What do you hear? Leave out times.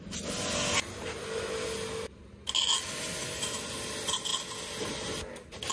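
Pressure-washer jet hissing and spattering against a motorcycle's muddy engine cases and spoked front wheel, breaking off briefly a few times.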